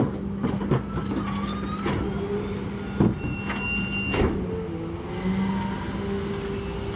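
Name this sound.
garbage truck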